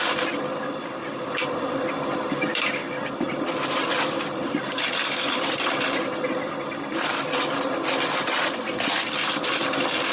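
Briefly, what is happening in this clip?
Plastic food packaging crinkling in bursts as snack bags and packages are handled, with a few sharp knocks of items being set down. A faint steady hum runs underneath.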